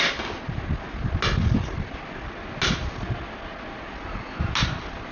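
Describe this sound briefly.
Knife cutting through blocks of soap base on a steel plate.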